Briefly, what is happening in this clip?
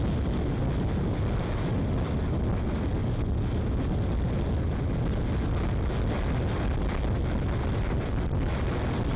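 Loud, steady wind rush on the microphone of a camera riding along at traffic speed, mixed with road and vehicle noise.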